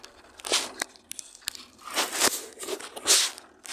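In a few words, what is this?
scraping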